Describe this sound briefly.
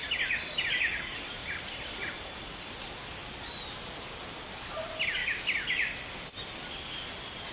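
Small birds chirping in short scattered bursts over a steady high-pitched insect drone. About six sharp, high single chirps stand out as the loudest sounds.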